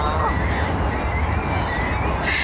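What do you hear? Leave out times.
Wetland bird chorus.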